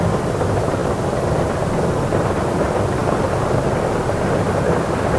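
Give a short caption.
Steady low ambient noise of a library interior, an even rumble and hiss with no distinct events standing out.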